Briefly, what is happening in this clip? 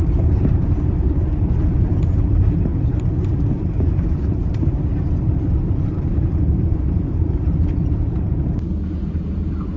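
Airbus A350-900 landing rollout heard from inside the cabin: a loud, steady low roar from the jet's engines and its wheels on the runway, with the wing spoilers raised.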